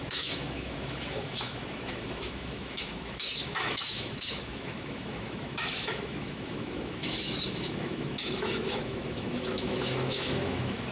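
A chef's knife cutting grilled beef sausage on a wooden cutting board, with about a dozen irregular knocks and scrapes as the blade and the metal skewers hit the board.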